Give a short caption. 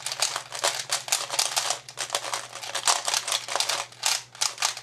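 Two 3x3 Rubik's cubes being speedsolved at once.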